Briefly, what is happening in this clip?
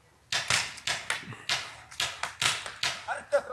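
Paintball markers firing: about a dozen sharp pops in an uneven string, some in quick succession.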